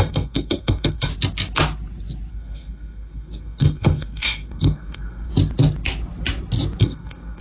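Small plastic parts of a Blokees Transformers snap-together figure clicking as they are pressed and snapped into place, an irregular run of sharp clicks with a short pause midway.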